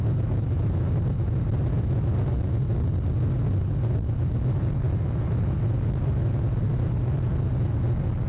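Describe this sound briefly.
A loud, steady low rumble of noise that does not change, with a faint high-pitched whine above it.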